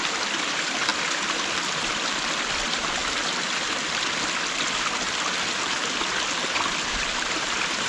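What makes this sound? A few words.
running water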